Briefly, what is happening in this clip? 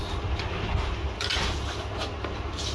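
Scattered light clicks and knocks of a hand tool and metal parts as a children's balance bike is put together by hand, over a steady low hum.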